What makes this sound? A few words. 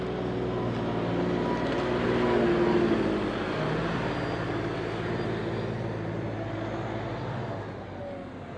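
tractor engine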